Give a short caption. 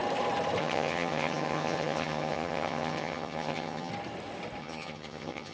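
1926 Whitcomb storage battery mine locomotive pulling away with a steady electric whine from its drive, along with the rumble of its wheels on narrow-gauge rail.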